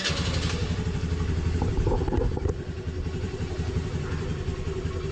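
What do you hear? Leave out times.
Honda Dio 110 scooter's single-cylinder engine starting up and running steadily at idle.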